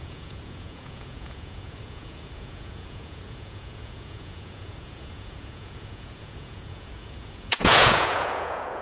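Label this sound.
gunshot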